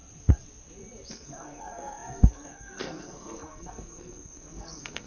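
Two dull thumps about two seconds apart as pieces of wood are laid on a charcoal grill being lit, over faint bird calls and insect noise.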